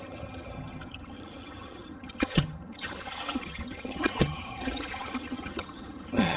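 Water trickling and splashing as a fishing magnet on its rope is hauled up out of the canal, with two sharp clicks partway through and a louder rush of water near the end.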